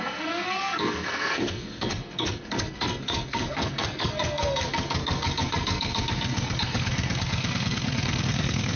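Engine starting and then revving up, its beat speeding up steadily, with a falling whine near the start. It cuts off suddenly just before the end.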